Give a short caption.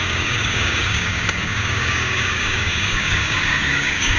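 Onboard sound of a Sodi rental go-kart lapping a track: its motor runs continuously under a low rumble, its pitch sweeping up and down again and again through the corners.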